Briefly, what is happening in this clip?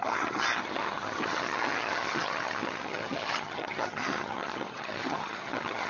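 Small waves lapping and splashing against a kayak's hull.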